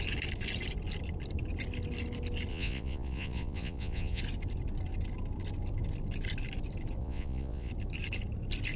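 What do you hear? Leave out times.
Fingers rubbing and scratching through hair and over the scalp in a head massage: a steady crackly scratching made of many quick strokes, with no pauses.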